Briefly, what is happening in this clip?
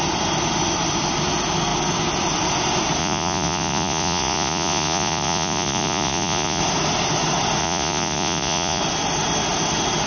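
A Batik Air Airbus A320's jet engines running steadily at taxi power.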